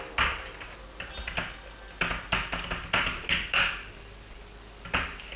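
Computer keyboard being typed on: irregular, uneven clicks of single keystrokes, with short pauses between bursts.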